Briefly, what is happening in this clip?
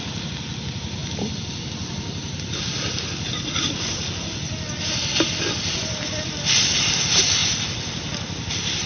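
Pig's liver sizzling on a hot cooking rock: a steady hiss that swells now and then, with a few short clicks of a knife blade against the stone as the liver is cut.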